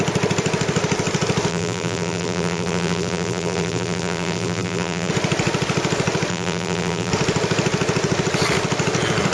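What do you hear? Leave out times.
Small boat's engine running steadily at an even speed.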